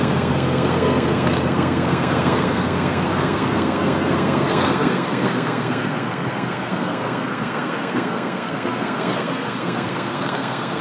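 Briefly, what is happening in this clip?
KiHa 47 diesel railcar heard from inside the cabin, its diesel engine running with steady wheel and rail noise.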